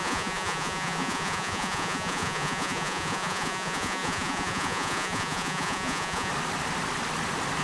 Leliūnų sen., Lithuania, spring's streamlet